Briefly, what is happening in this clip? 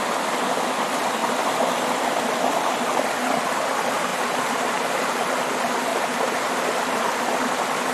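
Waterfall: many thin streams of water falling into a pool, a loud, steady splashing rush.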